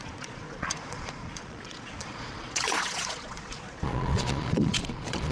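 Water lapping softly, with a short pitched squeak about three seconds in. Then a steady low hum starts abruptly, and several knocks and clicks come as a fishing rod is handled on a boat deck.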